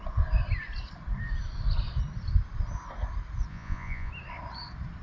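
Small birds chirping and singing in short, scattered calls, over a low, uneven rumble.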